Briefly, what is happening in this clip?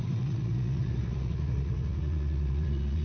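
Lowered pickup truck's engine idling steadily.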